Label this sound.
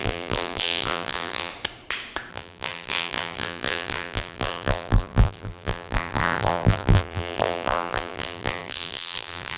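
hand patting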